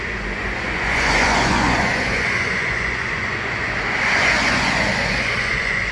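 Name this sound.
car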